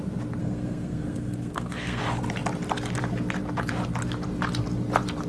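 A Jindo-mix dog munching treats, short irregular crunching clicks of chewing that start about two seconds in and keep on.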